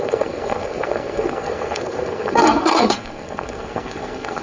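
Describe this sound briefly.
Samovar boiling.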